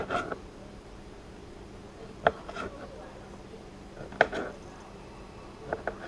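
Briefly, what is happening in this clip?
Kitchen knife cutting small yellow pear tomatoes on a cutting board.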